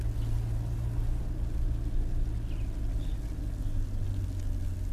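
A steady low rumble with a few faint, short high chirps.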